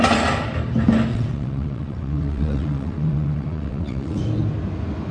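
Melamine board pieces scraping and knocking as they are handled, lasting about a second and a half. A steady low hum follows, with a drifting engine-like tone.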